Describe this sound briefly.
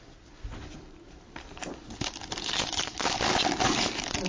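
Foil trading-card pack wrappers crinkling and tearing as the packs are opened and pulled apart by hand.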